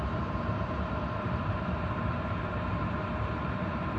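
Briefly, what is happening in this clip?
Gas furnace running: burners firing with a steady rumble while the inducer (combustion) blower and main blower run, several steady whining tones over it. The burner flames are rolling back in the burner box instead of drawing into the heat exchanger tubes, which the owner takes for a blocked or holed heat exchanger.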